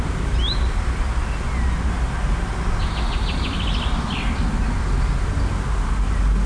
friedhof, binaural, listen with headphones! - friedhof, binaural
binaural, listen with headphones, friedhof niederlinxweiler, st.wendel cemetary, cemetiero, saarland, vögel, auto